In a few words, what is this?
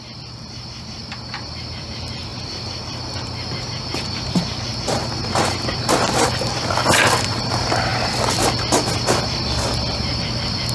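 crickets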